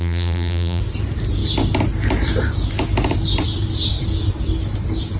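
Cats chewing cat grass: faint, crisp clicks, several a second. Small birds chirping throughout, in quick high notes that slide down in pitch.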